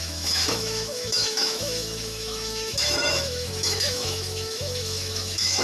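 Metal spatula scraping and clinking against an aluminium kadhai while mutton pieces are stirred and fried over a steady sizzle. The scrapes come about once a second, some in quick pairs.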